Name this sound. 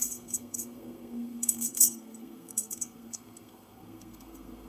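safety razor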